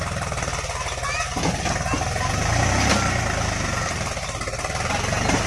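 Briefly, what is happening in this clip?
Farm tractor's diesel engine running hard under the load of a full sand trolley, its rumble swelling and easing.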